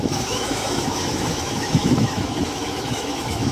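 Hero Hunk motorcycle's single-cylinder engine running steadily as the bike is ridden slowly.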